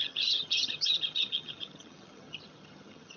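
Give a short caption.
Blue-winged parrotlet (tuim) giving short, high chirps.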